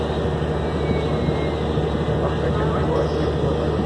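A river ferry's engine running under way with a steady low drone, with faint voices in the background.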